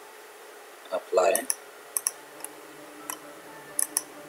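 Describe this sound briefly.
Computer mouse clicking: a scattering of quiet single clicks, some in quick pairs, over faint room tone.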